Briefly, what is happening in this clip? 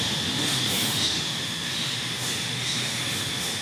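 Outdoor woodland ambience dominated by a steady, high-pitched insect drone.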